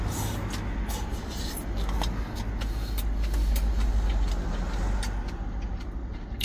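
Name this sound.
vehicle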